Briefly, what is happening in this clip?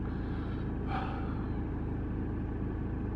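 Van engine idling while stopped in traffic, heard from inside the cab as a steady low rumble.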